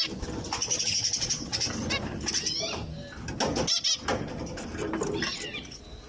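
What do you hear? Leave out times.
Several zebra finches calling in short, quick, repeated calls.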